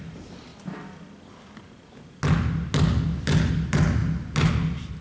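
Basketball being dribbled on a gym floor: one faint bounce about a second in, then five loud bounces at about two a second, each echoing in the hall.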